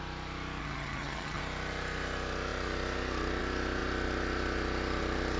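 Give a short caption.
The 6.5 hp Predator gas engine of a 3100 psi pressure washer runs steadily under load, with the hiss of its soapy spray hitting a truck's paint.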